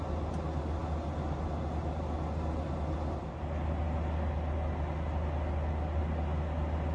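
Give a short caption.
Steady cabin noise of a Boeing 737-800 in cruise flight: a loud, deep rumble of the CFM56 engines and the airflow, shifting slightly in tone a few times.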